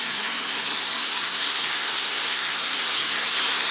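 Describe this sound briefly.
N scale model train running around the layout track: a steady whir and rattle of the small locomotive motors and many cars' wheels, with a steady low hum underneath.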